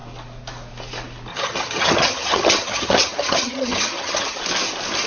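The plastic toys and frame of a baby's activity jumper clicking and rattling several times a second as the baby bounces and bats at them, starting about one and a half seconds in. The baby gives a short coo.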